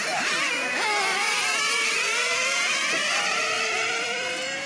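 Several 1/10-scale nitro touring cars' small glow engines running at high revs together, their overlapping pitches rising and falling as the cars accelerate, brake and pass.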